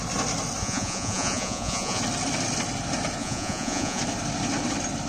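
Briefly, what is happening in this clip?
Deutz-Fahr Agrolux 80 tractor's four-cylinder diesel engine running steadily under PTO load while it drives a Maschio Terminator flail shredder, whose rotor chops cassava stalks into mulch in a continuous dense noise.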